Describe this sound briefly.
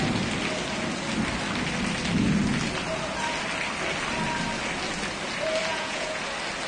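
Heavy rain beating down steadily, with runoff pouring in streams off a tiled roof edge.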